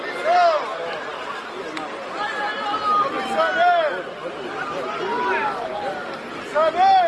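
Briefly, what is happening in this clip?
Crowd of spectators shouting and calling out over one another, many voices overlapping.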